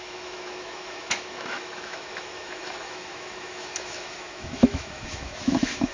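Steady hum of the powered, opened HP Ultrium 460 LTO tape drive, with a sharp click about a second in. Near the end, a few soft knocks and clicks as the plastic tape cartridge is handled against the drive's metal chassis.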